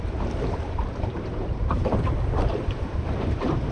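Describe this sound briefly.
Wind buffeting the microphone over waves slapping and sloshing against a small aluminium tinny rocking in choppy water.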